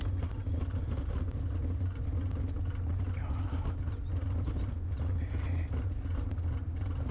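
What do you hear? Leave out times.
Steady low rumble of an eBike riding over a mown grass trail, with small rattles and clicks scattered throughout.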